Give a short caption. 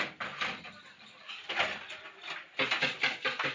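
A run of knocks, clatters and scrapes as a metal snake hook prods a small wooden box and pries its lid open.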